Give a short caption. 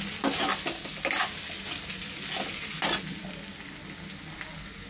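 Chicken masala sizzling as it fries in coconut oil in an iron kadai, a steady sizzle. A spatula scrapes and knocks against the pan in several quick strokes.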